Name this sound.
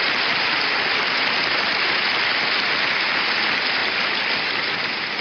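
audience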